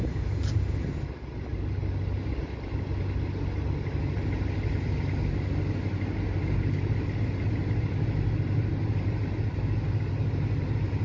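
Boat engine running steadily, an even low drone, with one faint click about half a second in.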